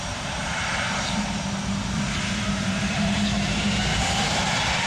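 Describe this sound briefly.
Boeing C-17 Globemaster's four Pratt & Whitney F117 turbofan engines spooling up.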